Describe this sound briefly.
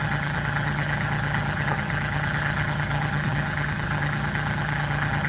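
Kubota L3400 tractor's three-cylinder diesel engine running steadily at idle.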